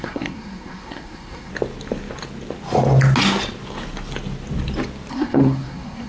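A person biting and chewing bread spread with tomato and olive oil: small scattered mouth and bread sounds, with a louder cluster about three seconds in and a sharp one a couple of seconds later.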